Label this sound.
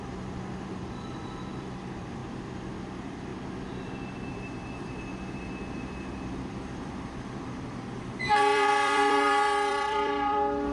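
train horn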